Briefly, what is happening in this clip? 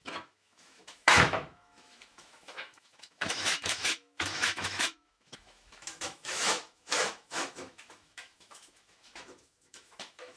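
Workshop handling noises of a hand-operated sheet metal bender and a steel sheet: scattered knocks, clanks and scrapes.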